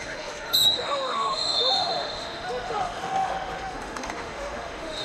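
A referee's whistle blown sharply about half a second in and held for about a second and a half, then blown again near the end, stopping the wrestling. Shouting voices from the sidelines run under it.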